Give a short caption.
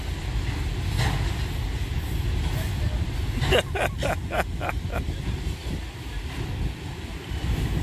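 Freight train of autorack cars rolling past: a steady low rumble of wheels on rail.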